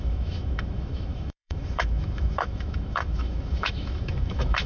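Silicone pop it fidget toy bubbles being pressed and popping: five sharp pops, about one every half-second, in the second half. A steady low car rumble runs underneath, broken by a brief cut to silence about one and a half seconds in.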